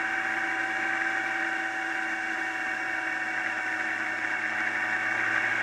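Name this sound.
motorcycle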